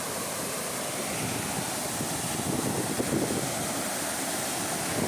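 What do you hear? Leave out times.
Floodwater from a dam at full capacity rushing down the concrete spillway channel: a loud, steady roar of churning white water.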